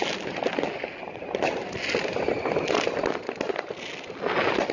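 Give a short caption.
Fireworks and firecrackers going off all around: a dense, irregular run of bangs, pops and crackles with no pause.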